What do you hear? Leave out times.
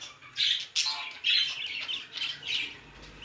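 Budgerigars chattering in a flock, a busy run of warbling chirps and squawks that comes and goes in bursts.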